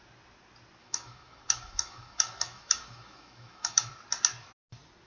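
Computer mouse clicking: about a dozen sharp, short clicks at an irregular pace, some in quick pairs.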